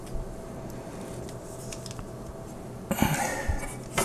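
Handling noise from an adhesive-backed LED strip being peeled off a spiral lamp frame: faint clicks and rubbing, then a louder rustling scrape about three seconds in.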